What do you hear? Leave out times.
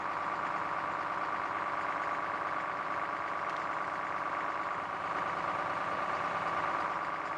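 Scania 82H truck's diesel engine running steadily while it powers the truck-mounted loader crane.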